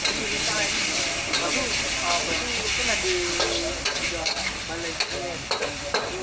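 Kuey teow being stir-fried in a wok over a gas burner: steady sizzling hiss, with the metal wok spatula clanking against the wok about seven times.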